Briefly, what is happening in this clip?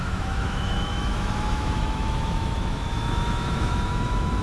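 Motorcycle riding at road speed: the Yamaha Tracer 900 GT's three-cylinder engine running under heavy wind rush on the microphone.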